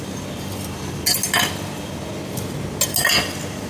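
Metal spoon mixing chopped raw mango pieces coated in spices in a glass bowl, clinking against the bowl in two short runs of clicks, about a second in and again near the end.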